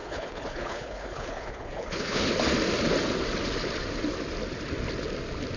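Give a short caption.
Turbulent water rushing through a dam tailrace as a steady rush of churning outflow from a large flood release.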